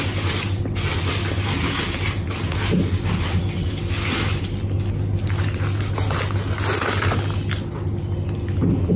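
Someone eating crispy fried chicken close to the microphone: chewing and crunching at irregular moments, with paper wrappers crinkling, over a steady low hum.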